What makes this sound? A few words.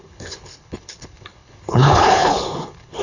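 breathing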